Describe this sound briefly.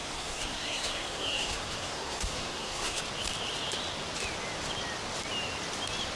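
Footsteps through ferns and leaf litter on a forest floor, with irregular sharp cracks underfoot.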